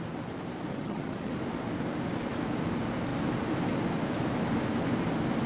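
Steady rushing background noise with no breaks, growing slightly louder over the few seconds.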